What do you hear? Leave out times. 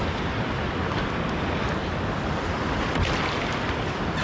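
Steady rush of wind and water noise on the microphone.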